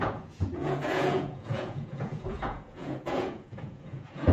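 Birch plywood wardrobe carcass scraping and rubbing as it is shuffled into place on its floor bearers, with a heavy wooden knock near the end.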